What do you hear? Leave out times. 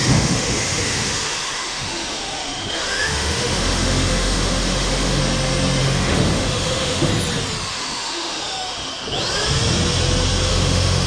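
Corded electric screw gun driving screws overhead into ceiling boards.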